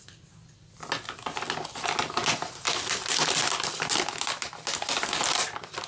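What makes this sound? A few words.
plastic packaging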